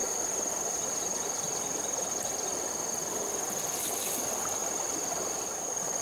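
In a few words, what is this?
insects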